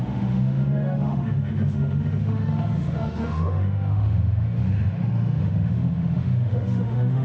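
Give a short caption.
Several demolition-derby compact cars' engines running and revving hard together, their pitches rising and falling unevenly as the cars push and ram one another.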